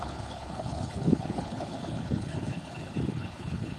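Pickup truck driving slowly over a dirt yard, its engine running as a steady low rumble, with irregular low surges of wind buffeting the microphone.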